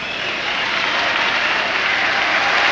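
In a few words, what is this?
applause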